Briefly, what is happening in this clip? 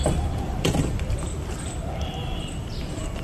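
Rottweiler chewing and gnawing on a dry wooden stick, with a few sharp cracks of wood.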